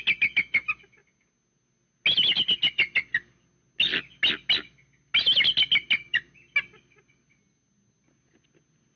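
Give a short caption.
Bald eagle calling.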